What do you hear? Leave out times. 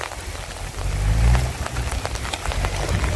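Steady rain falling.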